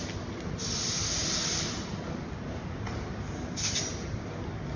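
Bursts of compressed air hissing from a Class 319 electric train standing at the platform: one lasting about a second near the start, then a short one about four seconds in, over a low steady rumble.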